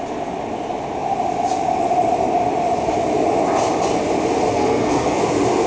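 Metro train approaching and pulling into an underground station, its running noise swelling louder from about a second in, with a few brief high clicks from the wheels on the rails.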